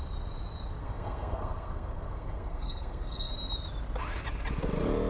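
KTM RC motorcycle's single-cylinder engine idling amid city road traffic, with a steady low rumble. Near the end the noise swells with a rising, wavering engine note as the bike pulls away.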